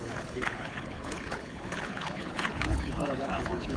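Indistinct voices of people talking in the open, with a few short sharp clicks scattered through.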